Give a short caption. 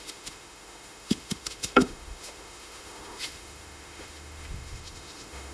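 Metal clinks, taps and scrapes at the firebox of a miniature live-steam locomotive as the coal fire is raked out and dropped onto the track.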